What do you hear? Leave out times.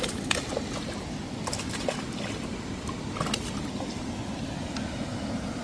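Water splashing and sloshing as a fish thrashes at the surface against the bank.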